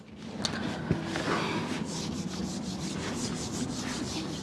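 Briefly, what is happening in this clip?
Handheld whiteboard eraser rubbing across a whiteboard in quick back-and-forth strokes, wiping off marker writing.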